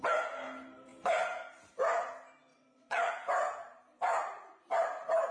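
A small white-and-tan terrier barking at the television: about eight sharp, loud barks, irregularly spaced, some coming in quick pairs.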